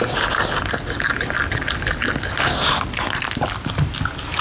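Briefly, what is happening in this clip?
Chihuahua eating egg from a stainless steel bowl: faint wet chewing and licking, with many small irregular clicks.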